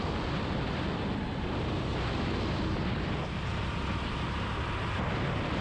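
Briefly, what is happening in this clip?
Sodi RT8 rental kart's engine running flat out through a lap, its note rising and falling with the throttle through the bends, under heavy wind buffeting on the onboard camera.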